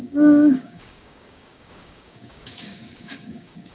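A woman's short hum in the first second, then quiet broken by two quick computer-mouse clicks a little under three seconds in and a few fainter clicks after.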